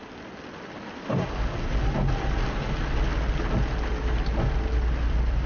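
Inside a car cabin on a wet road: the low rumble of the car driving, with a hiss of tyres and rain, starts suddenly about a second in. A few faint knocks come through it.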